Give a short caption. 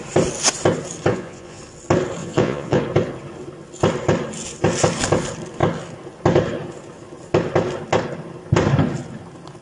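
Aerial fireworks going off.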